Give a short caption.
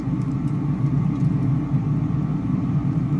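A steady low machine rumble.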